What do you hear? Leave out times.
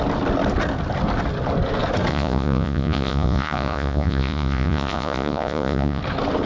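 Scott Scale 970 hardtail mountain bike rolling down a dirt trail: steady tyre rumble with scattered clicks and rattles over bumps, and wind buffeting the microphone.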